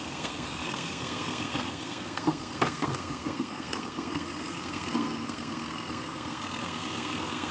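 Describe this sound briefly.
Diesel engine of a Mahindra EarthMaster SX backhoe loader running steadily while the backhoe digs.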